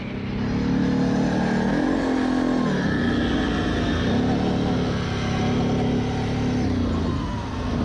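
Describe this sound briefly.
Utility ATV engine running hard under throttle, its revs rising and falling again and again, with a few brief lulls where the throttle is let off. Other quads' engines are running close by.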